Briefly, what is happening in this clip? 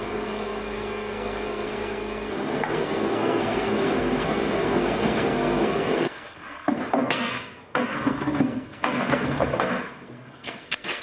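Sedgwick planer-thicknesser running with a steady hum.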